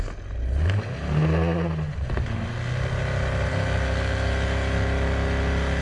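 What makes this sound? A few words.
fire pump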